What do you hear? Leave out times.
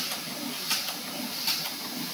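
7¼-inch gauge live-steam model of an SNCB Type 5 locomotive running on compressed air. Its cylinders exhaust in a steady, even rhythm of chuffs over a continuous hiss. This is a first running test of the restored engine.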